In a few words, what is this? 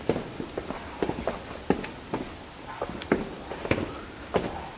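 footsteps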